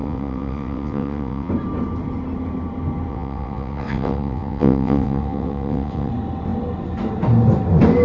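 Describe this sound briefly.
Running noise inside a JR East HB-E300 series hybrid railcar.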